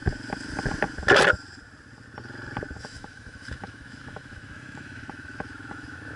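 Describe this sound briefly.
Yamaha TTR125 dirt bike's single-cylinder four-stroke engine running steadily on a trail ride.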